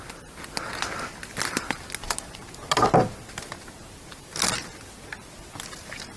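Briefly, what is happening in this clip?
Twigs and branches cracking and rustling as a person pushes through dense undergrowth, with irregular crackles and a few sharper snaps.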